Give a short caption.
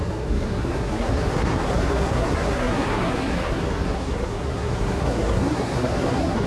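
Surf breaking and washing up a sandy beach, a steady rushing.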